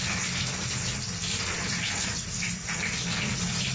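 Water running steadily from a tap into a bathtub.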